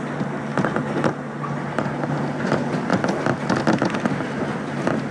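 Inside a JR 115 series electric train running between stations: a steady low hum under frequent, irregular clicks and rattles from the car body and the wheels on the track.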